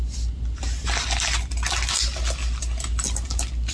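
Wrapping rustling and crinkling as a small item is unwrapped by hand, with one sharp click about two seconds in.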